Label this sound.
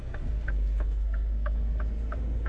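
turn signal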